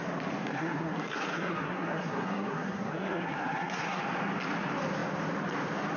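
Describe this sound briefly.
Hockey game sounds on a rink: skates scraping and sticks and puck clattering under a steady wash of rink noise.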